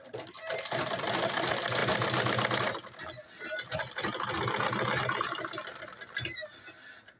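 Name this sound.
sewing machine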